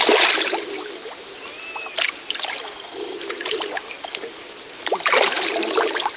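A freshly released carp splashing at the pond's surface as it swims off: a loud splash right at the start and another about five seconds in, with small drips and sloshes between.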